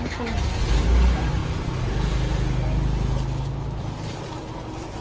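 Low rumble of a motor vehicle's engine, swelling about a second in and fading out after about four seconds.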